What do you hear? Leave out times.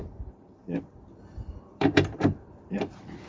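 Irregular clicks, taps and rubbing from hands handling the foam sound-deadening skin and wiring against the inner steel panel of a BMW E90 rear door, with a few brief vocal sounds here and there.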